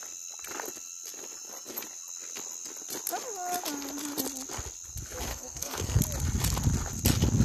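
Footsteps crunching on a gravel path in a steady walking rhythm, with wind rumbling on the microphone over the last few seconds.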